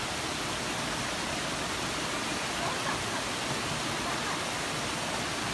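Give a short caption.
Steady rush of falling stream water cascading over a small weir and rocks.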